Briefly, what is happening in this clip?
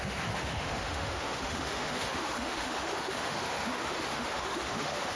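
A brook swollen with floodwater after a storm, running fast with a steady, even rush of water.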